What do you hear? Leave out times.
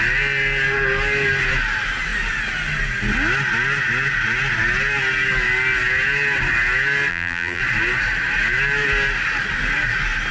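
Polaris XCR 800 three-cylinder two-stroke snowmobile engine heard from on the sled. The throttle is repeatedly opened.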